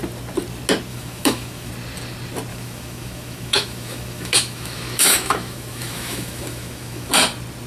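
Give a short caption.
Irregular clicks and taps of a metal airsoft gearbox shell being handled and worked with a screwdriver while the cylinder and spring are held down, over a steady low hum.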